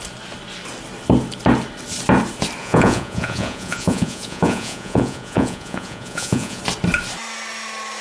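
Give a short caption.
Pasta dough kneaded by hand on a wooden board.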